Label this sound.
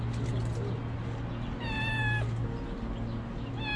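kitten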